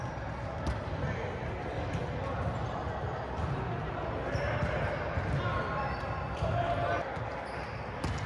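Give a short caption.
Volleyballs being hit and bouncing on a hardwood gym floor, many sharp slaps scattered through the players' calls and chatter, all echoing in a large gym hall.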